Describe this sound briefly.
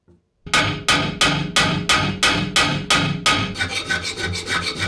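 Several workshop sounds in turn. First, steel plates are set down and clatter, with scattered knocks.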